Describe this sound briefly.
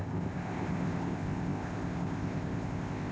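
Water pouring through the open spillway gates of the Sardar Sarovar Dam, a loud, steady, unbroken rush.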